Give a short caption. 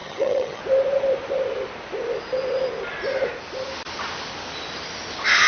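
Woodland birdsong.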